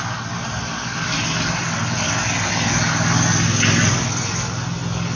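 A steady engine drone, swelling to a peak a little past the middle and then easing, with one short tick at the loudest point.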